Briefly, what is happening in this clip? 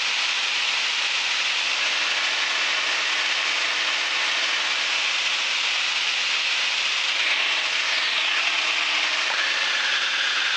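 Steady rushing hiss of engine and wind noise in a Piper Warrior's cabin during cruise, thin and without low rumble, as heard through the headset intercom.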